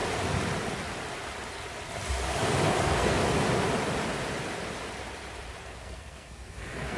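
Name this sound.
sea waves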